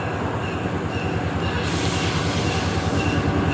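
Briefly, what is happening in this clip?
Norfolk Southern coal train led by an EMD GP38-2 and an SD40-2 diesel locomotive sounding its horn.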